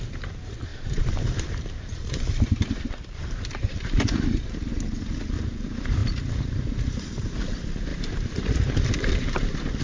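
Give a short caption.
Sherco 300 SE Factory two-stroke dirt bike engine running at low revs while being ridden through rough bush, with many irregular knocks and clatter.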